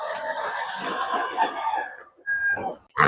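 A flock of chickens clucking and calling over one another. Near the end, a loud squawk that rises in pitch comes from a bird as it is grabbed.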